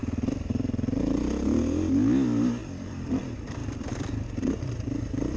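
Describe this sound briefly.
Beta 430RR four-stroke single-cylinder dirt bike engine under way on a dirt trail.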